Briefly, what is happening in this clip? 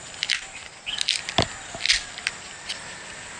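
Green banana leaf stalk being worked by hand into a toy gun: irregular sharp snaps and clicks as the stalk is bent and broken.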